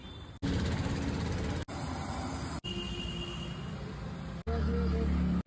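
Street-food cooking on a large flat iron tawa, with food sizzling in oil and traffic rumbling behind, in short clips cut together about every second. The last clip, near the end, is the loudest and heaviest in rumble.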